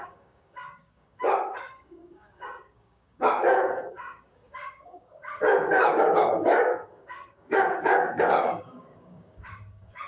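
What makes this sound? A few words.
dog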